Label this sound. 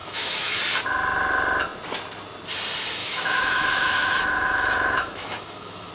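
airbrush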